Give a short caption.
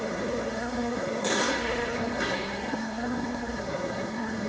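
Steel bar bending machine running steadily with a motor hum as a long steel bar is bent around its round die.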